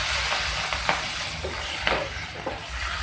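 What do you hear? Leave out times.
Curry leaves and sliced green chillies sizzling hard as they hit hot oil with mustard seeds, the water in the fresh leaves flashing to steam.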